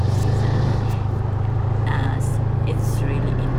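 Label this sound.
snowmobile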